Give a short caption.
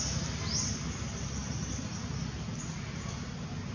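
Steady outdoor traffic background.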